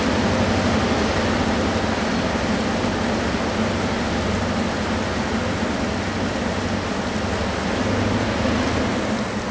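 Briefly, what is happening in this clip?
Two EMD GP ('Geep') two-stroke diesel locomotives working under load up a steep grade: a steady low engine drone under a broad rush of noise, slowly fading.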